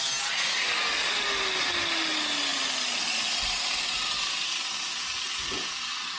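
Milwaukee corded angle grinder's sanding disc grinding the steel edge of a shovel blade, cutting off under half a second in as the disc is lifted from the steel. The grinder then keeps running off the work with a steady hiss and a falling whine that slowly fades.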